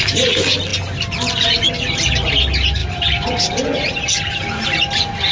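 Birds chirping repeatedly with some lower calls, over the rustle of millet grains being stirred by hand in a steel plate.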